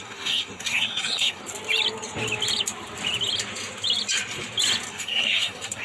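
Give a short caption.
Budgerigars chirping.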